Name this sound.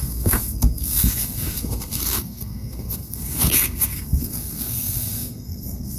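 pizza box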